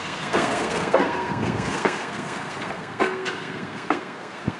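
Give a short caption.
Railway hopper wagons rolling slowly on jointed track: irregular clicks and clanks of wheels over rail joints and of couplings, with short, high wheel squeals now and then.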